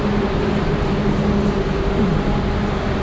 paris, rer station, noisy le grand mont d èst
in a subway station, waiting for train, the constant moor sound of a waiting train, train arrives
international cityscapes - social ambiences and topographic field recordings